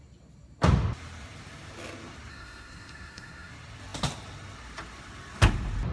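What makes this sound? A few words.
car door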